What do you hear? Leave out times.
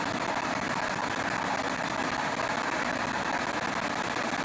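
Air-mix lottery ball machine running: a steady blower noise with plastic balls rattling against the clear acrylic drum as they are mixed.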